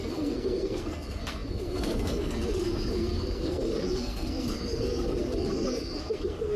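Domestic pigeons cooing steadily in the loft, low warbling coos overlapping one another.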